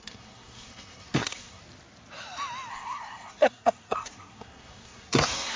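Himalayan balsam seed pods bursting open: about five sharp pops that each drop quickly in pitch, one early, then three in quick succession, then one more near the end. A wavering, whistle-like call runs briefly between them.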